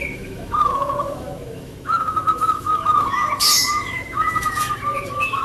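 Caged zebra dove (perkutut) cooing in a long, rapid rolling trill that starts about two seconds in, with a shorter call about a second in.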